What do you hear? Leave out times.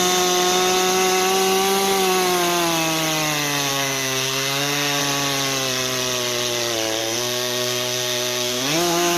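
Farmertec Holzfforma G660 two-stroke chainsaw idling, with several quick throttle blips.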